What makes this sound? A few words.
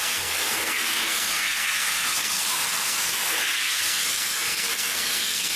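shower spray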